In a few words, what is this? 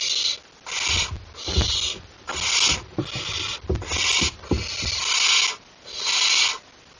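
barn owl chick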